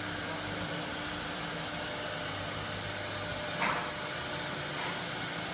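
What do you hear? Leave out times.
Four-spindle 1325 wood CNC router running, its spindles whining steadily while a router bit cuts through a wood board.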